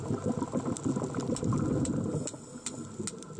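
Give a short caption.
A diver breathing through a scuba regulator underwater.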